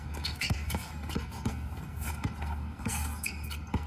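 Basketball being dribbled on an outdoor hard court: six bounces at uneven spacing, as in a one-on-one move against a defender.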